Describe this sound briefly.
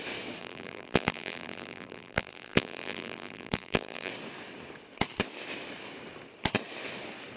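Boom Wow Fireworks' Pyro Puddin firework cake firing shot after shot.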